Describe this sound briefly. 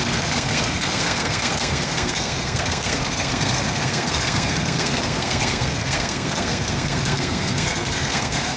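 Steady rain pattering on surfaces, a dense even hiss with fine drop ticks, over a low rumble from a passenger train rolling past.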